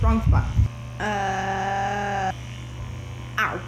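Handheld percussion massage gun running with a steady low buzz. A girl's voice holds one long steady tone for about a second and a half, starting about a second in, with short vocal sounds just before it.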